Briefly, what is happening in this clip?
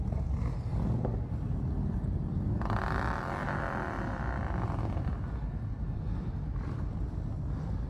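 Motorcycle engine running steadily at low speed, a deep continuous rumble as the bike creeps along.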